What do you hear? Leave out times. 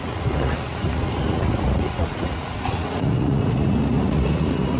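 Steady rumble and hiss of airport apron noise: aircraft and ground equipment running.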